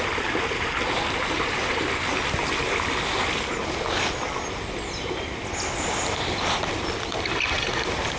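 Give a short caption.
Steady rush of running water.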